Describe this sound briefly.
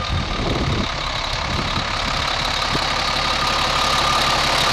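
Cummins M11 inline-six turbo diesel of a 1996 International 8100 truck idling steadily.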